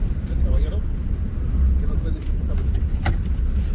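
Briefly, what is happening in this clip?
Car idling, a steady low rumble heard from inside the cabin, with scattered sharp knocks and clicks as the seat and console are rummaged through.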